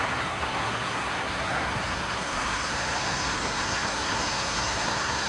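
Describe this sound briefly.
River water flowing and rippling in a steady rushing noise.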